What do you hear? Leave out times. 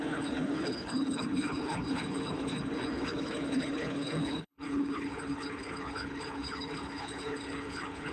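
Tractor-driven groundnut thresher running steadily under load: a constant machine hum with a dense crackling rattle of groundnut plants and pods going through the drum.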